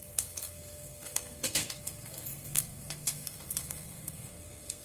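Onion and garlic frying in a little oil in a kadai, giving sparse, irregular crackles and pops over a faint steady hum. The pieces are being sautéed to the glassy, translucent stage.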